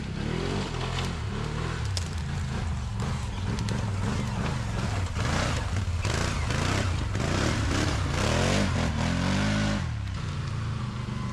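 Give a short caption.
ATV engine running hard, its pitch rising and falling again and again as it is revved, with repeated knocks over it.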